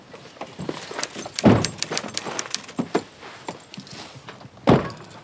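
Car doors shutting with two heavy thuds, about one and a half seconds in and again near the end, the second the louder, with a run of light metallic clicks and jingles between them.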